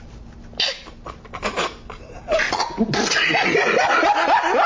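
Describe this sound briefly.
Stifled laughter: short snorts and puffs of breath through a covered mouth.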